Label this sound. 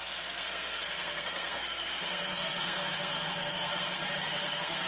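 wood lathe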